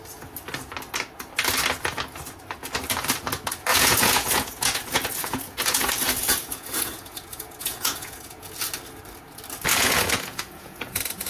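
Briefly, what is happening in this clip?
Kitchen handling sounds: rustling and the clatter of dishes and cookware.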